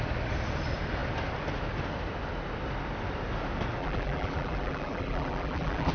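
Sulzer-engined diesel locomotive hauling a train past, engine running with the noise of wheels on the rails. It grows a little louder near the end, with a few sharp clicks.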